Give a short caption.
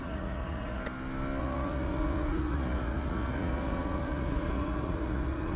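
KTM Duke 200's single-cylinder engine accelerating hard through the gears.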